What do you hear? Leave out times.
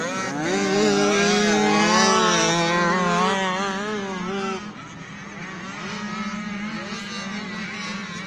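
A mini youth ATV's small engine revving hard and falling off again and again as the quad accelerates, jumps and corners on a dirt track, its pitch climbing and dropping in waves over a steadier engine drone.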